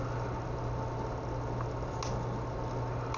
Sound effects > Objects / House appliances
FOLYProp-Blue Snowball Microphone, MCU Slap Bracelet Fold, Unfold Nicholas Judy TDC
A slap bracelet folding and unfolding.
Blue-brand, Blue-Snowball, bracelet, fold, foley, slap, unfold